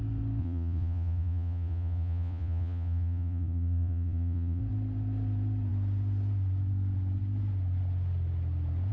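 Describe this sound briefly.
Off-road vehicle's engine running steadily as it drives slowly along a trail.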